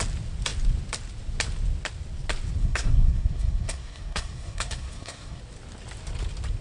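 Wood fire crackling, with sharp irregular pops a few times a second over a low rumble.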